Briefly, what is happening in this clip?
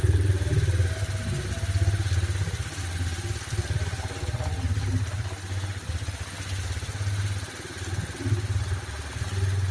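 Motorcycle running while being ridden along a road, a continuous low rumble that swells and eases.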